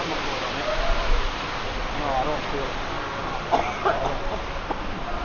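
Steady rushing outdoor noise with a low rumble, and a few snatches of people talking in the background.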